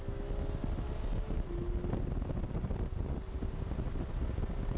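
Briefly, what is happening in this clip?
Porsche 991 GT3's flat-six engine at full throttle heard from inside the cabin, the pitch climbing and stepping down with each upshift.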